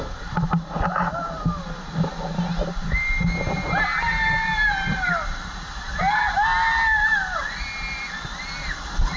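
Water rushing and sloshing as an inflatable tube slides down an enclosed water-slide tube, with riders screaming: long, high-pitched screams about three and a half seconds in, again a little later, and once more near the end.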